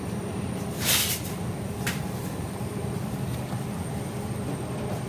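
Steady low background hum, with a short scraping rustle of a cardboard cereal box about a second in and a light tap on it about a second later.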